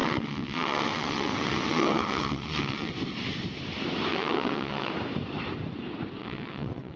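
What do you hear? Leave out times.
Airplane engines passing close by.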